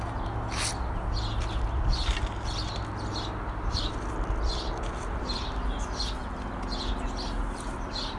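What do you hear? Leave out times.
Garden hose spray nozzle hissing as it waters the transplants.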